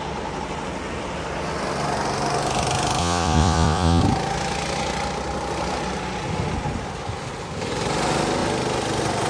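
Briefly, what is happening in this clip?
Several go-kart engines running together as the karts pull away and drive the track, their pitch rising and falling as they speed up and slow for corners.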